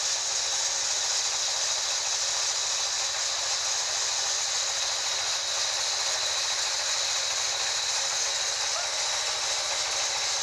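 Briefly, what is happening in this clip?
Large sawmill band saw ripping lengthwise through a thick wooden slab.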